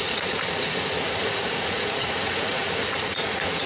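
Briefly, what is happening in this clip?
Sliced beef, onion and green chili peppers sizzling in a nonstick pan while a wooden spatula stirs them, with frequent sharp taps and scrapes of the spatula on the pan.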